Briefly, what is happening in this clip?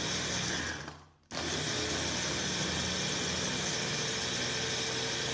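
Electric mini food chopper grinding dry biscuits into crumbs.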